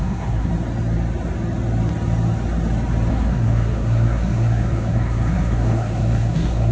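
Boat engine running steadily while underway, a low hum that throbs at a regular rate.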